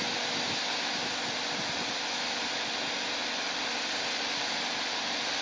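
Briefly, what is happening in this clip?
A steady, even hiss of background noise.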